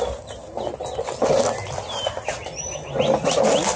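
Dry leaf litter crackling and rustling underfoot, with a couple of short high bird chirps past the middle and a louder crackle near the end.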